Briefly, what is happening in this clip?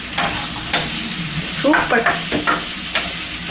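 Lotus root slices frying in hot oil in a pan on a gas stove: a steady sizzle, with a spatula now and then clicking and scraping in the pan as the slices are stirred.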